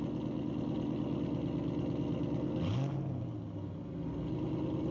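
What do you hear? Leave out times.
Chevrolet Camaro SS's LS1 5.7-litre V8 idling steadily through a catless exhaust: stock manifolds into a single SLP resonator split into dual tips.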